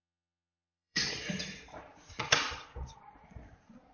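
Origami paper rustling and being handled on a tabletop, starting about a second in and fading out, with one sharp tap about halfway through as a pen is set down on the table.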